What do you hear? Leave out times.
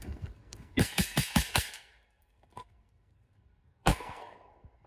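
Suppressed AR-style rifle firing.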